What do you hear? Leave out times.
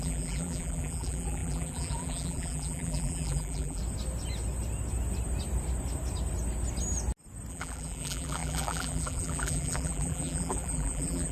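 Rural outdoor ambience: a steady, unbroken high-pitched insect drone over a low rumble, with a few faint bird chirps.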